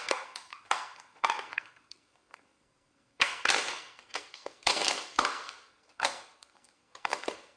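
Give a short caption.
Small model railway houses cracking and crunching as a sneaker stomps and tramples them.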